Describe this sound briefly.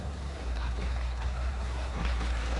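Massey Ferguson 185 tractor's four-cylinder diesel engine running under the load of a heavy trailer, its level swelling and easing.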